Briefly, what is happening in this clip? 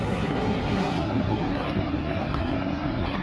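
Wind buffeting the microphone over the steady wash of surf breaking on a beach.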